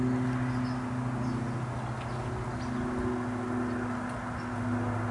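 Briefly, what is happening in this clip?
A steady low mechanical hum.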